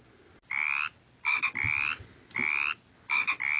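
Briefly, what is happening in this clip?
A run of animal calls. First come two long, harsh screeching cries.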